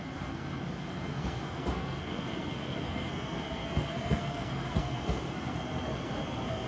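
JR West 227 series electric train gathering speed as it pulls along the platform. The motor whine creeps up in pitch, and the wheels thump over rail joints in quick pairs through the second half, the sound growing louder throughout.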